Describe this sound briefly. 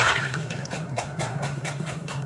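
Water dripping and splashing into a bucket as a cow's snout is rubbed and scraped clean by hand.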